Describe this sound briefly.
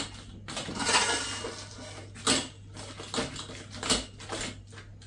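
Metal curtain grommets clinking and scraping as they are slid onto a metal curtain rod, with the curtain fabric rustling.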